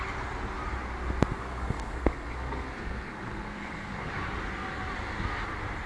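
Steady low rumble of distant vehicles, with three sharp clicks between about one and two seconds in.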